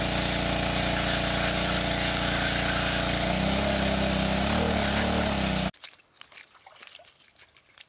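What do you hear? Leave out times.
Engine-driven water pump running steadily while it drains a pool through a large hose.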